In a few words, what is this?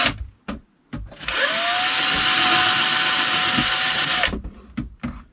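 drill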